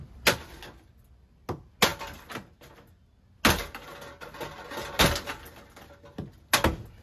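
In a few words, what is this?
ceiling fan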